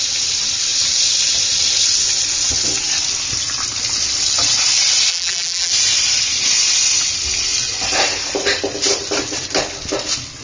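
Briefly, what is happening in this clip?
Ribeye steak searing in hot oil in a pan, a steady loud sizzle, with scattered clicks and knocks of utensils against the pan.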